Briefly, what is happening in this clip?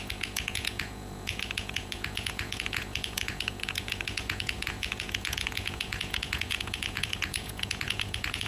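Fast, continuous typing on a Dots87 mechanical keyboard with Y1 switches on a polycarbonate plate, under GMK Oblivion doubleshot ABS keycaps.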